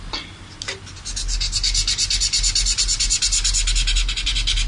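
Felt-tip marker scribbling on paper in quick, even back-and-forth strokes, filling an area in solid black. The strokes start about a second in, after a moment's pause and a couple of light taps.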